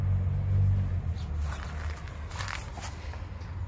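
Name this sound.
footsteps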